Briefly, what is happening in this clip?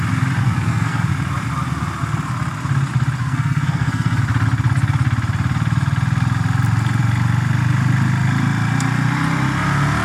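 KTM 390 Duke's single-cylinder engine running steadily under way.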